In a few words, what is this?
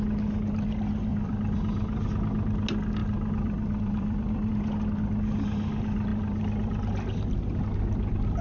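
boat motor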